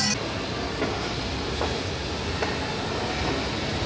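Escalator running: a steady mechanical rumble with faint clicks about once a second.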